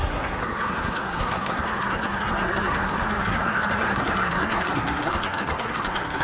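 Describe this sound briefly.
Old 8 hp Field Marshal single-cylinder diesel engine running steadily, belt-driving an irrigation water pump, with water gushing and splashing from the pump's outlet hose.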